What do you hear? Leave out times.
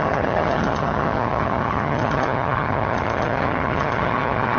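Boeing 757-200 jet on final approach.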